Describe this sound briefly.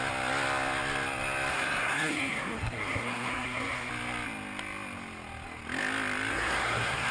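Suzuki DR-Z400's single-cylinder four-stroke engine revving up and easing off again and again as the dirt bike is ridden hard.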